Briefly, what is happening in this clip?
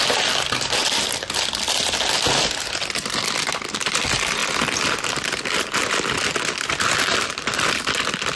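Toy packaging being unwrapped and handled, crinkling steadily.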